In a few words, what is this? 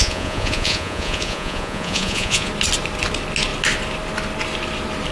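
plastic case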